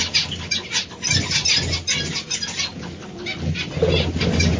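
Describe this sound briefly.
Small pet parrots chattering in an aviary: a continuous stream of quick, high chirps, with a few low thuds.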